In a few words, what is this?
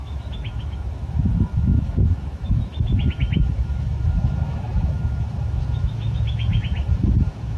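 bird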